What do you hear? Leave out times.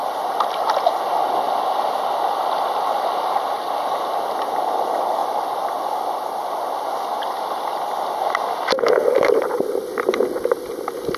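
Muffled, steady sea-water noise picked up by a camera at the sea surface while snorkelling.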